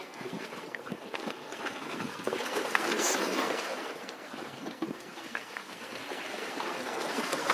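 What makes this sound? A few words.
sea waves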